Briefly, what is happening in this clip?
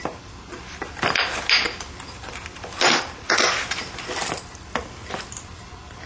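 Flintknapping with an ivory punch on a large stone Clovis point: irregular sharp clicks and knocks as the punch works the edge and flakes come off, some in quick clusters, with quiet pauses between.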